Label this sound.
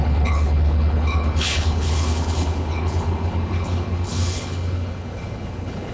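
steam train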